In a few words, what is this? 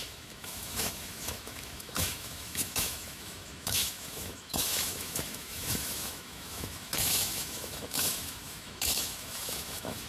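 machete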